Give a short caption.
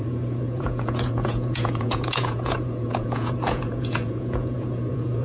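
Small plastic clicks and rattles of a camcorder being handled as an SD card is pushed into its spring-loaded slot.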